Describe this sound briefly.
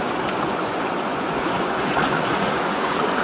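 River water flowing steadily, a continuous even rush.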